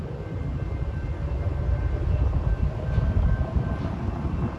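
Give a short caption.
Metrolink commuter train rumbling past at a grade crossing.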